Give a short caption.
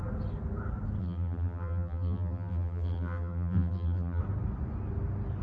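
Steady low background rumble, with faint short high-pitched chirps now and then.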